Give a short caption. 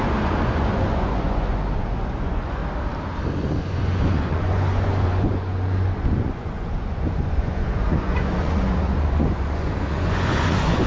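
Heavy diesel trucks and trailers passing close by one after another: engine drone and tyre noise swell and fade with each pass, over steady road traffic.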